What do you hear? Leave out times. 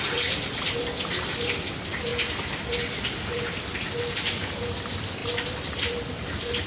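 Steady outdoor ambient hiss dotted with many small irregular ticks.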